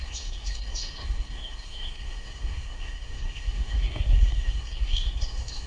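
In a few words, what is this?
birdsong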